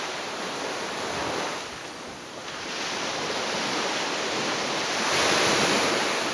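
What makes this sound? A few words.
ocean waves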